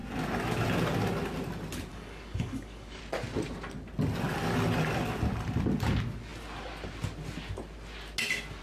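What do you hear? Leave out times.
Rustling of a black nylon backpack and clothing as the bag is handled and taken off, in two long stretches with scattered clicks.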